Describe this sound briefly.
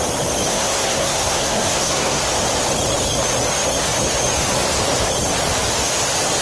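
Pressurized nitrogen jetting from a blow nozzle to blow out a matted coil.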